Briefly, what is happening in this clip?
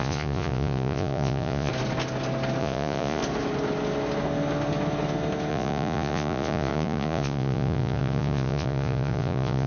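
Inside a VW Golf Mk2 rally car on gravel: the four-cylinder engine under hard load, its note climbing slowly.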